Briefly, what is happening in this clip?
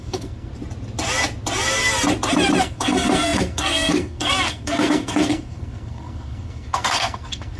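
Cordless drill driving screws into a wooden frame in a string of short whirring bursts, the motor's pitch rising and falling with each run.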